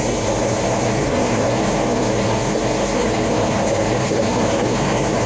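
Steady rush of a tiered waterfall spilling over rock ledges into a pool.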